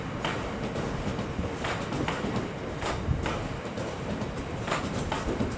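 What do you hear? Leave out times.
Class 66 diesel freight locomotive's two-stroke V12 engine working hard as it passes.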